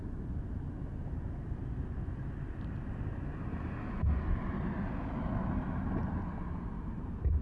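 Traffic noise with a vehicle passing on the road ahead: its tyre noise swells through the middle and then fades. Two short low thumps, one near the middle and one near the end.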